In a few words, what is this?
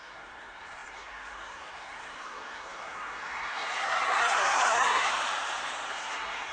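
car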